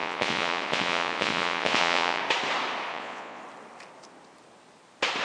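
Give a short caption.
Gunshots at an outdoor shooting range.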